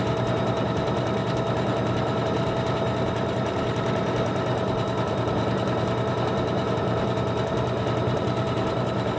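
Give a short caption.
SINGER Confidence 7640 computerized sewing machine sewing steadily at an even speed: a fast, even needle clatter over a steady motor whine, stitching a narrowed decorative stitch.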